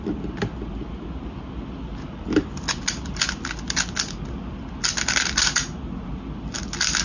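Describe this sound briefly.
Plastic 3x3 speedcube being turned fast in a timed solve.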